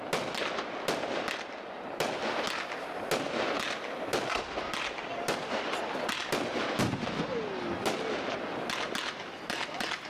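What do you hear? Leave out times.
Fireworks display.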